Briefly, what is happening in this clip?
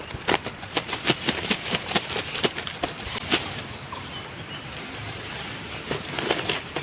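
Rice stalks being cut by hand with a sickle.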